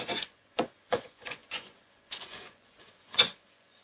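A hand file rasping on the oak fingers of a dovetail jig comb, shaping them to fit: about seven short, irregular strokes, the loudest one near the end.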